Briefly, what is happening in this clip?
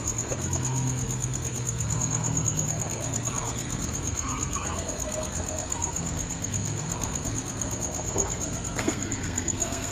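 Steady, high-pitched insect trill that runs on without a break, over a low, uneven rumble.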